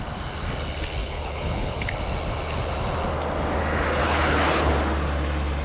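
Wind rumbling on the microphone of a moving bicycle, with an oncoming tanker truck's engine and tyre noise swelling about three and a half seconds in. The sound cuts off suddenly at the end.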